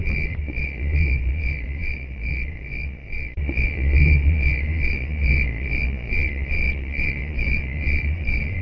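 Cricket chirping steadily and evenly, about two and a half short high chirps a second, over a faint low hum.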